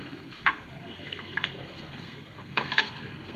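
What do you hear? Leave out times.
Eating sounds: a handful of sharp wet clicks at irregular intervals, from chewing with the mouth and from fingers squeezing and mixing rice and curry on a plate.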